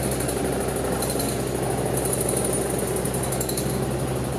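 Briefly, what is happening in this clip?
Steady machine noise: a low hum with a rough rattle over it and a high thin whine that comes and goes.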